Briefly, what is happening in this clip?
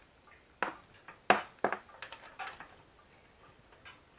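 Irregular metallic clinks and clanks of hand tools and steel parts while the factory footpegs are unbolted from a moped.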